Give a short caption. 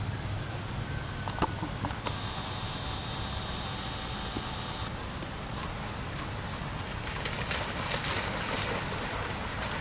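Dogs wading and swimming in a pond, with light water splashing over a steady low hum.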